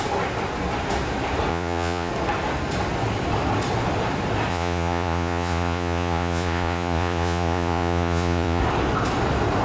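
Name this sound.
subway train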